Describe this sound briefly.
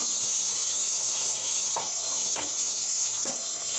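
Pointed gourd (potol) pieces sizzling steadily in hot oil in a non-stick wok.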